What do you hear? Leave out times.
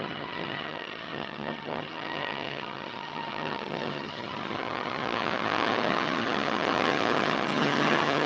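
Airbus A380's four turbofan engines during a low flypast. A high whine from the engine fans rises slightly as the airliner approaches.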